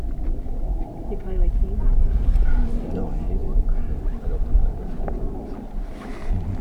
neoscenes: at the top of Greys
Colorado, USA, 11 September 2011, ~14:00